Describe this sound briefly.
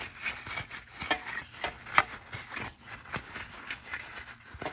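Paper towel rubbing and rustling against a clear plastic nail-tip case as it is wiped out, with irregular small plastic clicks and taps from the case being handled.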